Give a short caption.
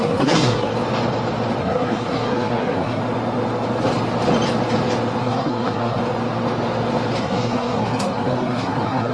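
Cabin noise of a Solaris Urbino 18 III Hybrid articulated city bus on the move.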